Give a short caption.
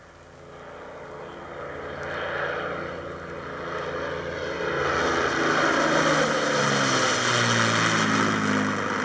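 Propeller aircraft engines droning as the aircraft flies past.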